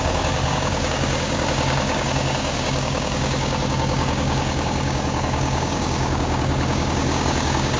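Massey Ferguson 35 tractor's diesel engine idling steadily.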